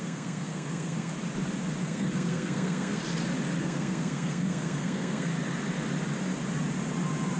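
Steady low rumble of background noise, unbroken and without distinct events.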